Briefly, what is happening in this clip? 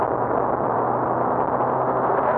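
Rally car engine running hard, heard from inside the cabin over loud road and tyre noise.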